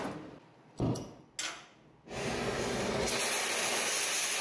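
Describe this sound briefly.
Oxy-fuel cutting torch hissing steadily as it heats and cuts through steel plate.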